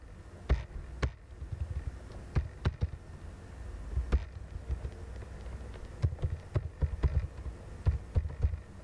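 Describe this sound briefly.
Computer keyboard typing: irregular key clicks in quick runs with short pauses, over a steady low hum.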